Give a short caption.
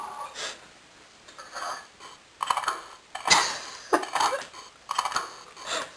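A person's voice making a string of short, irregular non-speech noises, some squeaky and sliding up or down in pitch, with a few clicks in between.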